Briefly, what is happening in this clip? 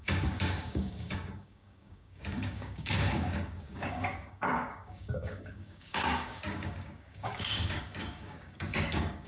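Copper pipes being handled and fitted with pipe clips against a wall: irregular clicks, knocks and scraping.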